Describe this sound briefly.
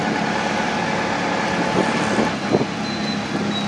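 Auto-rickshaw engine running as it rides through city traffic, heard from inside the open cabin, its pitch rising and falling with speed. Several short horn toots from the surrounding traffic sound during it.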